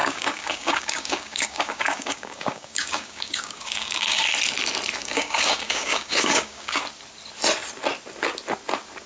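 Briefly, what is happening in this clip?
Close-miked biting, crunching and chewing of a crispy fried chicken drumstick, a steady run of sharp crunches with wetter chewing between them.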